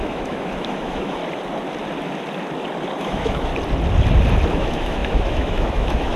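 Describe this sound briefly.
Shallow river riffles rushing steadily over rocks.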